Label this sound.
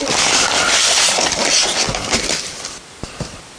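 foam packing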